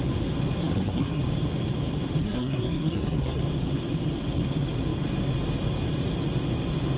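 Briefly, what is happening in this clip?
Airliner's jet engines running at taxi power, heard inside the passenger cabin: a steady low rumble with a thin high whine over it.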